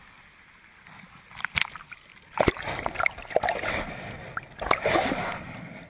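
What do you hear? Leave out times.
Sea water splashing and gurgling around a camera in shallow water as it moves underwater and breaks the surface, with irregular sharp splashes and muffled sloshing.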